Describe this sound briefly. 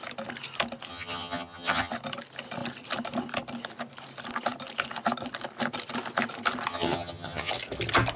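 Hands squeezing and kneading glossy metallic slime: continuous wet squelching with rapid, irregular clicks and pops.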